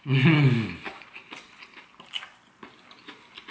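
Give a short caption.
Close-up eating of crispy fried chicken: wet chewing and smacking with many short crackles and clicks as meat is torn from the bone.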